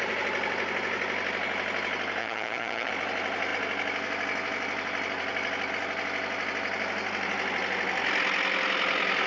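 Diesel engine of a Kato HD-250 excavator idling steadily with a knocking note. Near the end it grows louder and harsher.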